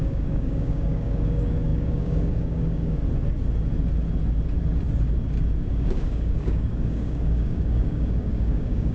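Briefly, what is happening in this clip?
Volgabus-5270.G2 city bus running on liquefied natural gas, heard from inside the cabin while driving: a steady, loud engine and road rumble whose engine note drifts slightly in pitch.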